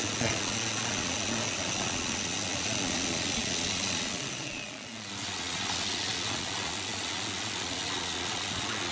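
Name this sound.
vacuum cleaner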